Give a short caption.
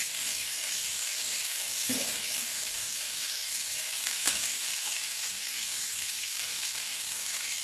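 Fish steaks sizzling steadily as they fry in oil in a frying pan.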